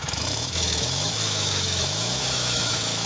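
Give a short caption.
Kohler Magnum M18 twin-cylinder engine running on a test stand, freshly rebuilt and still being tuned.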